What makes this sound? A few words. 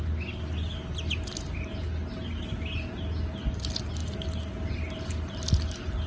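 duckling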